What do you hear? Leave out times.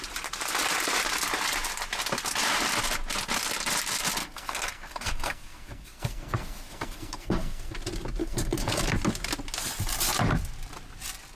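Plastic packaging rustling and crinkling as it is handled at a wooden table.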